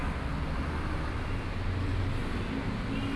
walking on the Road, Traffic Sound, Motorcycle Sound, Pedestrians, Binaural recordings, Zoom H4n+ Soundman OKM II
Taipei City, Taiwan, 10 February 2014, 15:10